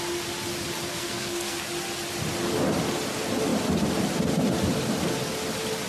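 A deep rumble like thunder swells about two and a half seconds in and dies away over two seconds or so, over a steady hiss like rain, with faint held tones underneath.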